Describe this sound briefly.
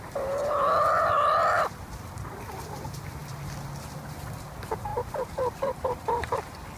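Backyard chickens calling.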